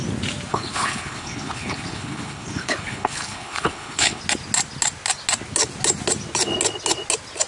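Stone pestle pounding red chilies in a stone mortar: a quick, regular run of sharp knocks, about four a second. Near the end comes a single louder, longer noise.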